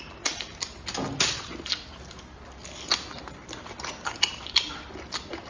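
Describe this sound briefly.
Close-miked chewing and biting of braised pork trotter, heard as a constant run of short, irregular mouth clicks and smacks.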